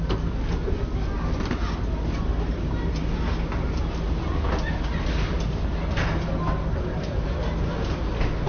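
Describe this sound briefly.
Escalator running with a steady low mechanical hum and scattered light clicks from its steps.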